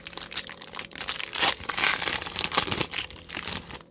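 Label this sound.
card pack wrapper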